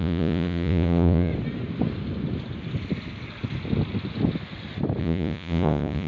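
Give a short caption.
Wind buffeting a phone's microphone in uneven gusts, over the wash of surf on a beach, with indistinct voices of people around.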